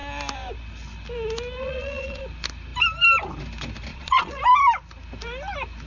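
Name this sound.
dog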